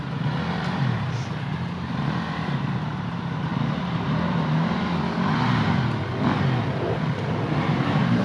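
Several enduro dirt-bike engines revving unevenly under load on a steep climb, their pitch rising and falling all the time and overlapping. The engines get louder toward the end.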